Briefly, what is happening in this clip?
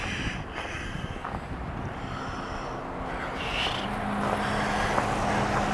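A vehicle driving along a wet, slushy street.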